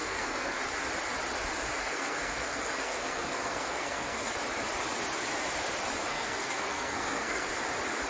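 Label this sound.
ambient noise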